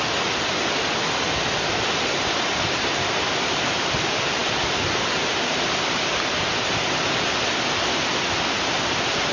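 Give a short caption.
A tall mountain waterfall pouring down a rock face: a steady, full rush of falling water.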